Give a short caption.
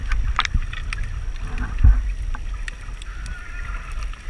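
Muffled underwater noise picked up through a waterproof action-camera housing: a continuous low rumble of moving water with scattered small clicks and a few louder thumps.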